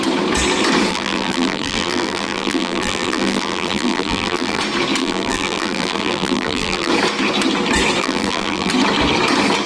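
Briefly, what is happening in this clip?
A 4 HP Watkins single-cylinder stationary gas engine running: a steady mechanical clatter.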